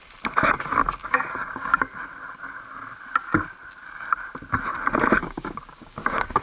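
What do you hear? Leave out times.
Footsteps of a hiker and a dog on a rocky, gravelly trail, with irregular clicks, scrapes and rattles of the dog's harness and pack and the hiker's gear.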